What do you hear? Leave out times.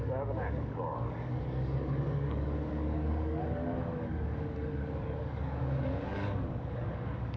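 A pack of Hornet-class four-cylinder stock cars racing on a dirt oval, several engines overlapping and rising and falling in pitch as the cars lift and accelerate through the turns.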